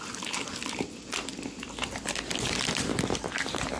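Chewing of soft sour strawberry candy strings: small, wet clicks scattered through, thicker in the second half, with light crinkling of the plastic candy bag.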